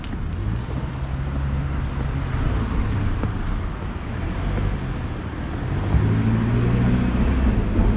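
Road traffic passing close by: a low engine hum swells twice, with a higher hum added near the end.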